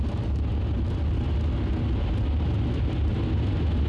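Car driving in the rain: a steady low rumble of engine and tyres with a hiss of water, unchanged throughout.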